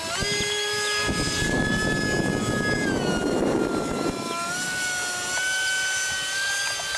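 Multiplex Twister radio-controlled model jet flying overhead, its motor a steady high whine. The pitch steps up about half a second in, then holds, sagging and recovering slightly.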